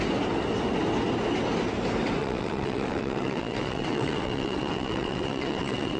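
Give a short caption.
New York City Subway R160 train running on the tracks, a steady heavy rumble of wheels on rail.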